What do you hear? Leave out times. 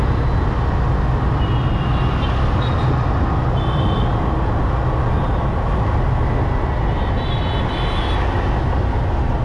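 Ride-along sound from a motorcycle in city traffic: a steady run of engine and wind noise.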